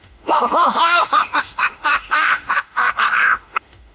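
A person laughing in a run of short bursts, starting about half a second in and stopping shortly before the end.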